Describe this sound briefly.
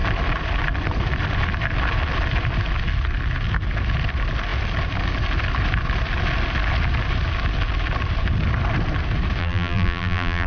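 Wind rushing over the microphone and tyres rolling on the trail during an e-bike ride. It is a steady, loud noise with a few faint steady hums running through it.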